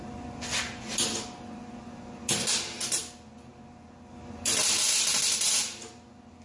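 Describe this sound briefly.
Arc welder laying tack welds on a steel rear differential mount: a few short hissing bursts.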